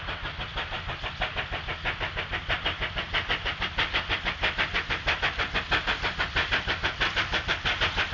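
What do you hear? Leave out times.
Steam locomotive 3801, a NSWGR 38 class two-cylinder 4-6-2 Pacific, working hard on approach: a rapid, even beat of exhaust chuffs that grows steadily louder as it nears.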